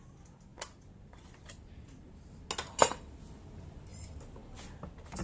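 A few sharp metallic clicks and clinks as the cover and parts of a Siruba industrial buttonhole machine are handled and taken off, the loudest about three seconds in.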